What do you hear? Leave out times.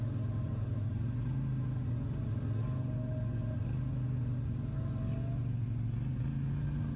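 Off-road vehicle engine running steadily at low revs, a continuous low drone with a thin whine above it.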